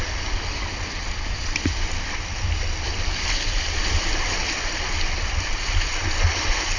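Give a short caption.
Whitewater rushing around an inflatable kayak running a river rapid, with a low rumble of wind on the microphone and a few sharp splashes.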